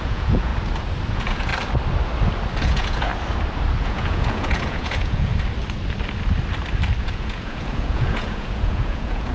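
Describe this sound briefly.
Mountain bike riding down a dirt trail, with the suspension shock locked out: wind buffeting the microphone and tyres rolling over dirt, with many sharp clicks and rattles from the bike over bumps.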